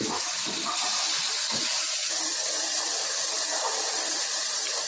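Chicken pieces and sliced sausage sizzling in hot oil in a wok while being stir-fried, with a steady hiss throughout. A wooden spatula scrapes and knocks against the pan a few times in the first two seconds.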